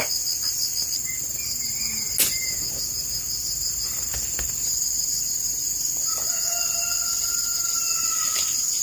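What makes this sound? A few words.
branch snapping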